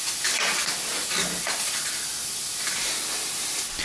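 A few light clicks and scrapes of a thin wooden strip against the blades of an old jointer's three-knife cutter head, over faint room hiss.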